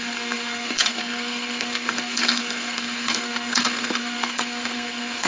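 Sharp plastic clicks and taps, about seven at irregular intervals, as a pry tool works around a 2013 Nexus 7's plastic back case and its clips snap loose. A faint steady hum runs underneath.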